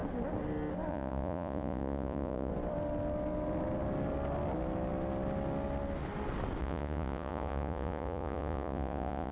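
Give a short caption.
Yamaha R1 inline-four engine heard from the rider's seat at freeway speed.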